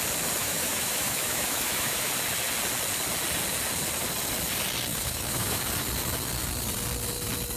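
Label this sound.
spark gap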